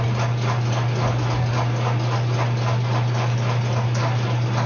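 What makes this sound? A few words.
whisking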